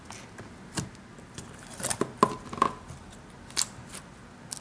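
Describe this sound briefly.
Hands handling small plastic slime containers and their packaging: scattered sharp clicks and taps.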